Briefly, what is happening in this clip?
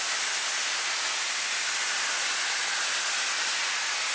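Peppercorn A1 Pacific steam locomotive 60163 Tornado venting steam.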